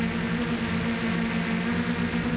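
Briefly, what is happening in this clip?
Brushless motors and propellers of a DJI Flamewheel 450 quadcopter in flight, heard close up from a camera on its frame: a loud, steady buzzing hum of several close pitches over a hiss.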